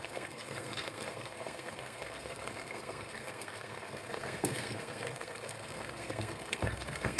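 Pot of curry chicken simmering in its own juices, a soft steady bubbling hiss, with a couple of light knocks about four and a half seconds in and near the end.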